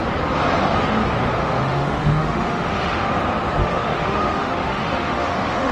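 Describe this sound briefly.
Jet airliner engines running with a steady rushing noise.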